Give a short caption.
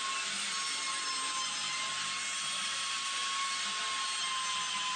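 Davitec compact trim router running and cutting grooves in pallet wood: a steady high motor whine over cutting noise.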